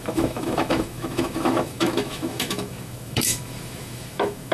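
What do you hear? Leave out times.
Handwork on a Pioneer DJM-400 mixer's top plate: a screwdriver working its screws, with small metal parts clinking and clattering into a steel parts tray.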